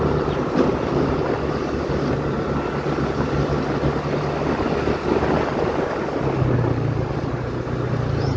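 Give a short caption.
Motor vehicle engine running steadily at low road speed under a haze of road noise.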